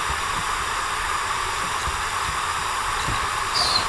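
Steady background hiss and low hum of the recording microphone, with faint soft low thumps scattered through.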